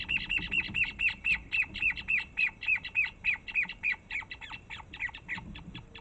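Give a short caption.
Pale-legged horneros calling in a squabble.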